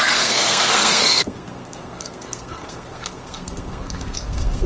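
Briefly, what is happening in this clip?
Water gushing from a hose into a plastic wash bucket, a loud steady rush that starts and stops abruptly; after it, quieter wet sponge scrubbing on the windscreen with small scattered clicks.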